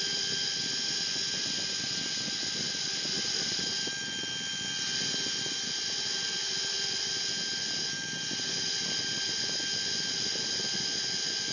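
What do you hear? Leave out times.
Electric drill spinning a fine wire wheel brush against a rusty steel hook wrench to scrub off the rust. A steady high whine from the drill runs with the scratching of the brush on the metal, which comes and goes as the wrench is pressed to the wheel.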